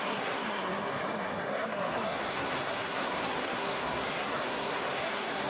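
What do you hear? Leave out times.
Combine harvester running steadily while threshing wheat and unloading grain into a tractor-drawn grain cart, with the tractor's engine alongside.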